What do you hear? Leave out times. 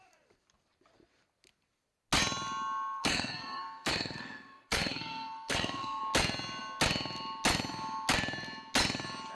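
Black-powder gunfire on a cowboy action stage.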